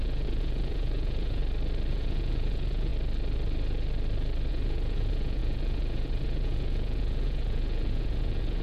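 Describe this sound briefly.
Loud, steady cabin noise of an AgustaWestland AW109 twin-engine helicopter in cruise flight: a deep drone with a faint steady high whine on top, unchanging throughout.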